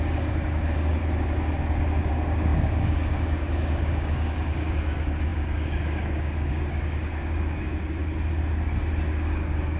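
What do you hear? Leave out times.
Loaded freight hopper wagons rolling past on the rails, a continuous rumble with occasional wheel knocks, slowly growing quieter as the train moves away.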